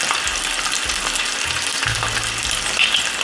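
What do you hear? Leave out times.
Two thick slices of bacon sizzling and spitting in olive oil in a frying pan.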